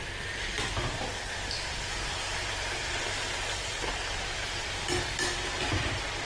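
Pani puri puris deep-frying in hot oil in a kadhai, a steady soft sizzle as they puff up. A few light clicks of a metal slotted spoon against the pan, one about half a second in and two close together near the end.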